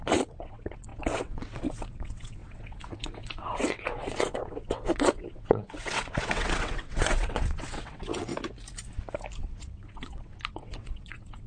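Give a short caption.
Close-miked crisp crunching as bites are taken from a raw zucchini and chewed, in quick repeated crunches.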